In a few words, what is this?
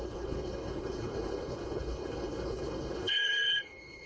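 fire alarm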